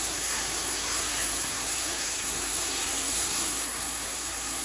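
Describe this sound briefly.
Honda gasoline engine of a Mister Sawmill Model 26 portable bandsaw mill running steadily as the band blade cuts through hard, three-year-old red oak, with two brief dips in the sound.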